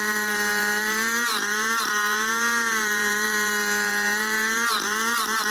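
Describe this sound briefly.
Stihl 070 two-stroke chainsaw ripping lengthwise through a squared log in a freehand milling cut.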